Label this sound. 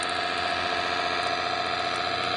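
RC bulldozer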